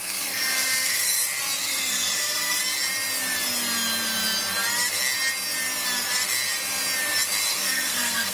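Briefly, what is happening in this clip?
Rotary tool with a carbide burr grinding into a burnt fibreglass circuit board, cutting away the carbonised material around a hole.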